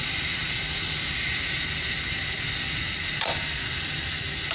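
Canon F-1's mechanical shutter firing from the self-timer with the mirror locked up: a sharp click about three and a half seconds in, then a fainter click just over a second later, over a faint steady hiss.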